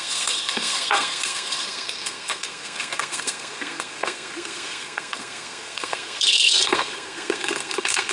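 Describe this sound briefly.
Scattered clicks and knocks.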